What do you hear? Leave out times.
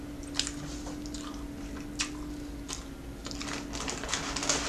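Scattered soft clicks.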